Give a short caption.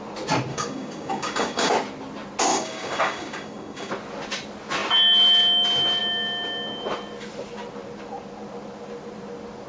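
Clicks and knocks inside a train driver's cab, over a steady electrical hum.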